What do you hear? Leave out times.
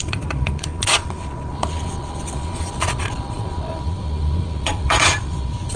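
Plastic container being handled: scattered clicks and knocks.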